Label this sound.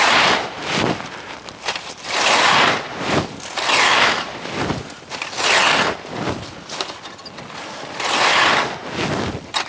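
rake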